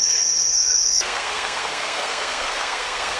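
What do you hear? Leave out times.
Loud, steady high-pitched drone of jungle insects.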